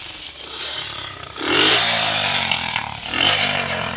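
Bajaj Platina motorcycle's single-cylinder engine idling, heard at the exhaust silencer, blipped twice with the throttle, about one and a half and three and a half seconds in, the revs falling back after each. The air filter cover has been taken off to make the bike sound louder.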